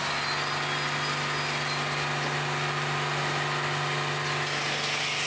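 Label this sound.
pressure washer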